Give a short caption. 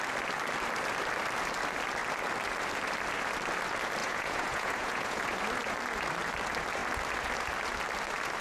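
Concert audience applauding.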